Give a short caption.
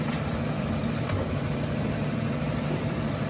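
Mack LR rear-loader garbage truck with a Heil compactor body running steadily.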